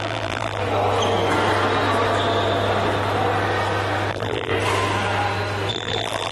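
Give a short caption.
Badminton being played in a large hall: sharp racket strikes on the shuttlecock, short high squeaks of shoes on the court floor and distant voices, all echoing, over a steady low hum.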